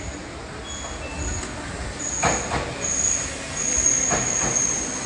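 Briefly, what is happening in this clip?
Tobu Ryōmō limited express electric train pulling into the platform and slowing to stop, with a steady low rumble of wheels on rail.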